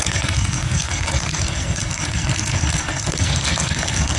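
Burning pile of rice straw crackling, with irregular sharp pops over a low steady rumble.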